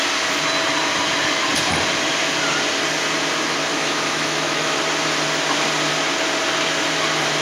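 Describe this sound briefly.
CCC Labrie Automizer right-hand side-loader garbage truck running steadily while its automated arm lifts and empties wheeled carts, with about five short, sharp clanks as the carts and arm knock against the truck.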